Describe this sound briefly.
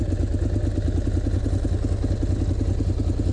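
Ducati Monster S2R 1000's air-cooled L-twin engine, first running on the move with wind noise.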